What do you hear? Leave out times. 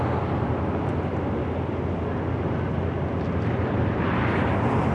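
Steady highway traffic noise.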